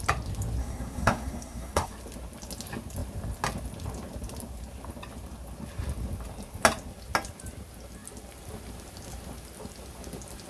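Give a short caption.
Breaded mini pork cutlets sizzling in hot oil in a nonstick frying pan, with sharp clicks and scrapes of a metal spatula turning them.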